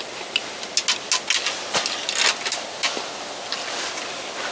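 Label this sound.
rifle handling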